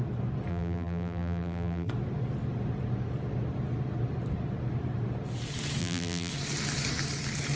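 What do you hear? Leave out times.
Ribeye steak searing on a hot ridged grill pan.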